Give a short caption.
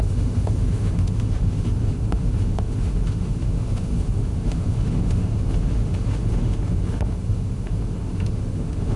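Car being driven, heard from inside the cabin.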